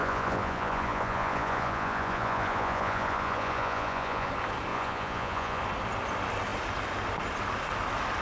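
Steady hiss of car tyres on a wet, slushy road, slowly easing. It cuts off abruptly near the end, leaving a fainter background hush.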